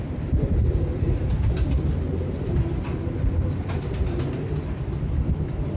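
Domestic pigeons cooing in a low continuous rumble, with about five short high chirps spread through it and a few light clicks.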